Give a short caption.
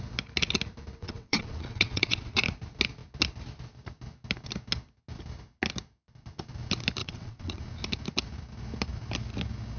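Many small irregular metal clicks and scrapes of a 10 mm wrench turning the nut down on a sidewall slug, sandwiching the inner and outer slugs over a tire sidewall cut, with a low rubbing of hands on the tire rubber.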